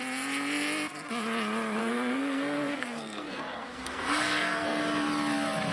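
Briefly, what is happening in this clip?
Rally cars driven flat out on a loose-surface stage, one after another, engines revving hard, with the pitch climbing through the gears and dropping as the drivers lift for corners. There are several abrupt breaks where the sound jumps from one car to the next.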